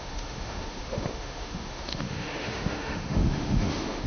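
Rustling and shuffling of a congregation getting to its feet, with a few small knocks.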